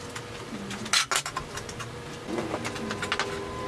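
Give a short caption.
Empty metal paint can being handled: a run of sharp metallic clinks and knocks as the can and its wire bail handle are moved about.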